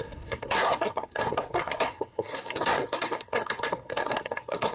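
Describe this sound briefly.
Live clams clattering against one another and an aluminium pot as they are tipped in from a strainer basket.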